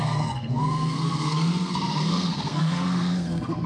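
Autocross racing buggies' engines running hard at high revs, the pitch dipping and climbing again a few times as the drivers lift and accelerate through the bends.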